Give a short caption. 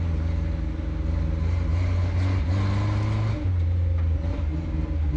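Off-road 4x4's engine running under load while driving through mud, heard from inside the cabin, its pitch rising and falling with the throttle.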